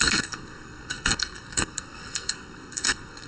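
Computer keyboard keys clicking as someone types: about a dozen faint keystrokes at an uneven pace.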